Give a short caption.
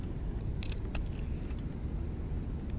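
A steady low rumble under a thin, steady high-pitched insect drone.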